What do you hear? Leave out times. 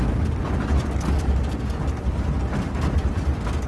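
Steady low rumble of a car driving, with several louder swells along the way.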